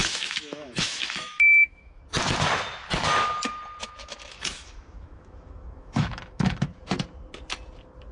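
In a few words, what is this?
rifle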